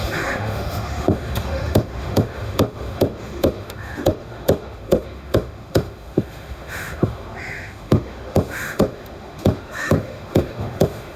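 Large fish knife chopping a tuna loin into cubes on a thick wooden block: a steady run of sharp chops, about two to three a second, with a short pause about halfway through.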